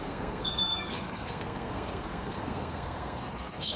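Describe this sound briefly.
Small songbird giving short bursts of quick, high, downward-sweeping chirps.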